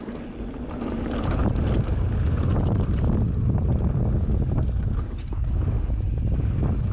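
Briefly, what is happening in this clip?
Wind buffeting an action camera's microphone as a mountain bike rolls down a dirt and gravel trail, with knocks and rattles from the bike over the rough ground.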